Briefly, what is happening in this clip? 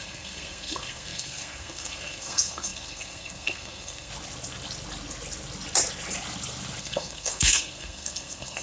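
Potatoes and chicken wings frying in masala in a nonstick pan, with a steady sizzle.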